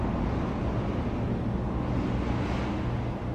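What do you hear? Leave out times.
City street traffic: a steady engine rumble with several vehicles passing, swelling up and fading away.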